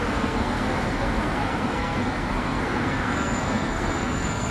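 Steady traffic noise of a busy city street, with cars passing on the road.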